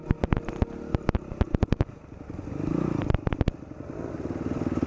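Dirt bike engine running under throttle on a rough trail, rising twice, with many sharp clattering knocks over it.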